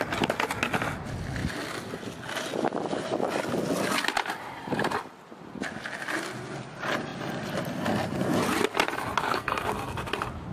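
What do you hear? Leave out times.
Skateboard wheels rolling over rough concrete, with several sharp clacks of the board hitting the ground.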